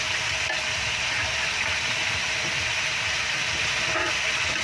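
Chicken pieces sizzling steadily in a non-stick pan over a wood fire as they brown. A few sharp clicks of metal tongs against the pan come through the sizzle; the loudest is about a second in.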